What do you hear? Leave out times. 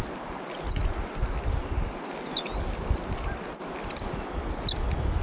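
Wind buffeting the microphone in low, uneven gusts, with scattered short, high bird chirps throughout.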